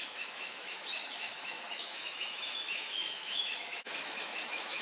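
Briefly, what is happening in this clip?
Woodpecker nestlings begging from inside the nest hole.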